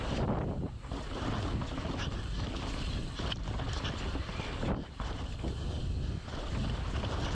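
Heavy wind rush on the microphone of a downhill mountain bike ridden at speed on a loose, rocky course, mixed with the rattle of bike and tyres over rough ground, with a couple of brief dips in the noise.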